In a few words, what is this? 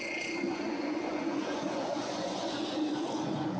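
catcher's mitt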